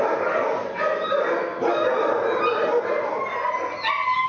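Many dogs barking, yelping and whimpering at once, a dense overlapping chorus of calls.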